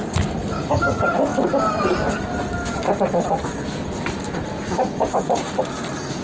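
Aseel rooster clucking in short, quick runs of several clucks, heard about four times.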